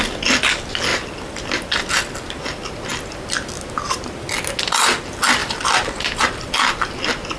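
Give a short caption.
Close-up chewing and crunching of mouthfuls of spicy green papaya salad, many short crisp clicks with a handful of louder crunches spread through.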